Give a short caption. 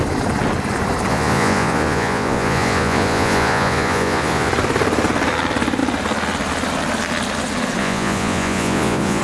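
Helicopter rotor and turbine noise that carries on throughout. First a Black Hawk–type fire helicopter lifts off and passes overhead.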